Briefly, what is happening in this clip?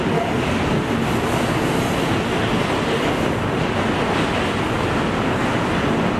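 Steady wheel and track noise inside a Pullman Standard R46 subway car running along the line.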